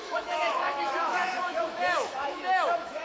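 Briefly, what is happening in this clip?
Several cage-side voices shouting and talking over one another.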